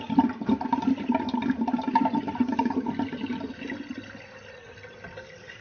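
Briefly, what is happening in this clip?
Water draining out of a stainless steel sink through the plughole.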